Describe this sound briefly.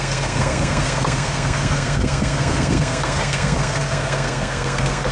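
1971 Ford Bronco's carbureted 302 V8 running steadily as the truck crawls over slickrock, with a few sharp knocks and clicks scattered through.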